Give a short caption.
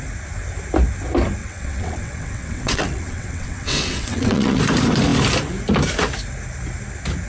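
Hands handling RC monster-truck wheels, tyres and a hex driver on a workbench: scattered knocks and clicks.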